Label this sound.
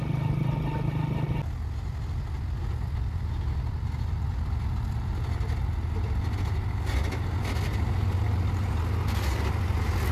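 excavator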